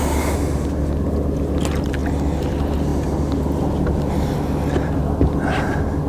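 Minn Kota electric trolling motor running with a steady low hum, and a few light clicks over it.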